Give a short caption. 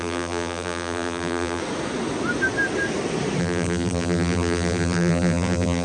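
Ocean surf washing up the beach in a steady, even rush of noise.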